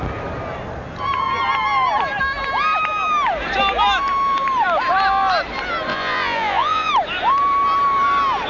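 Stadium crowd noise. From about a second in, cheerleaders' high-pitched yelled chants come in: overlapping drawn-out calls that rise, hold and fall, continuing until shortly before the end.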